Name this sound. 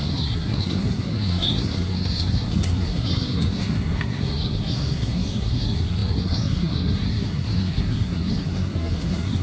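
birds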